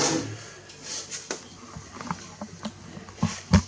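Sheet-metal top cover of a test instrument scraping as it slides off, fading in the first half second. A few light clicks follow, and a low thump near the end as the cover is handled.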